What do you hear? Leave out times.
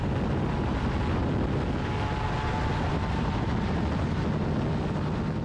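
Engines and pusher propellers of AutoGyro MTOsport 2017 gyroplanes running on the runway: a steady drone with wind noise on the microphone.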